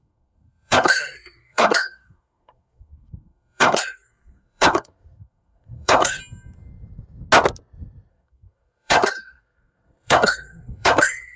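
Smith & Wesson Bodyguard 2.0 .380 pistol fired ten times at an uneven pace, about a second apart, each shot followed by the ring of the steel target plate being hit.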